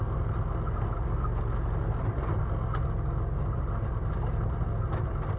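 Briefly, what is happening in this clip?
Side-by-side UTV engine running under load on an off-road trail.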